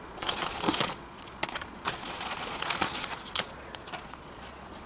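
Plastic packaging crinkling and rustling in irregular bursts with sharp crackles as it is handled and pulled apart.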